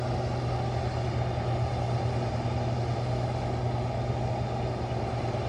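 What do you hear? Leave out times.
Large truck-mounted rotary snow blower running steadily, a constant engine drone with a low hum that holds the same pitch throughout.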